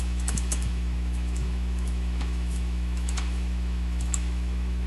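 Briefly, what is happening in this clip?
Scattered computer keyboard keystrokes and mouse clicks over a steady low electrical hum.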